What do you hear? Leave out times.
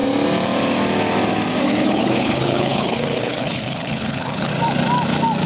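Engines of several full-size cars and trucks racing around an oval track, revving up and down as they pass, loud throughout.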